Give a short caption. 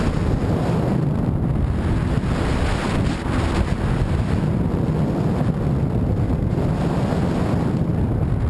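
Sea-Doo jet ski running at speed: a steady engine drone under rushing water spray.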